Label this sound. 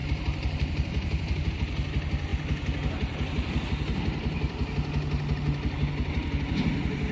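engine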